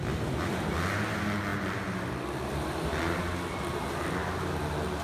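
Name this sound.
motorcycle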